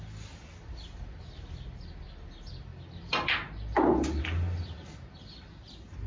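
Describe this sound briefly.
Snooker balls: a sharp click of the cue tip on the cue ball.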